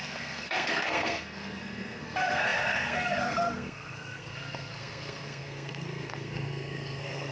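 A rooster crowing: a short loud call about half a second in, then a longer call with a falling pitch from about two seconds in, over a steady low hum.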